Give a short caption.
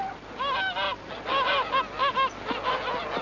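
Geese honking.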